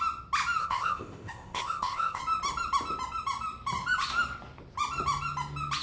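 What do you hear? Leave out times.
A squeaky toy squeezed rapidly again and again in runs of quick, high squeaks with short breaks between them.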